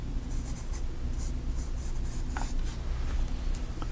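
A round watercolour brush scratching faintly across rough cold-press cotton paper in a few short strokes as it paints jagged tips, with a light tap a little past halfway.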